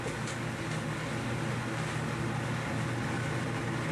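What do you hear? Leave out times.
A steady low hum with hiss, like a fan or machine running.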